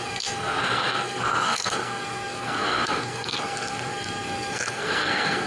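Folding knife blade scraping and clicking against a small geared part from an RC crawler's rear axle as grease is spread on it. There are a handful of sharp clicks and short bouts of soft scraping.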